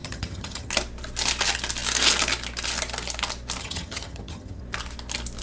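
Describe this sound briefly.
Foil wrapper of a Prizm basketball card pack crinkling and tearing as gloved hands rip it open and work the cards out, in repeated irregular bursts of crackling.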